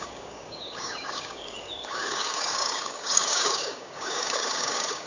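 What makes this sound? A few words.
RC car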